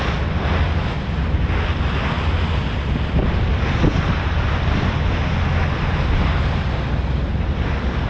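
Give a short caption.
Wind buffeting the microphone over the steady low drone of a HADAG harbour ferry under way and the rush of water along its hull.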